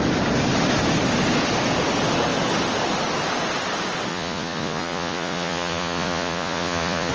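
Ocean surf washing on a shore, a steady rush that swells near the start and then slowly eases.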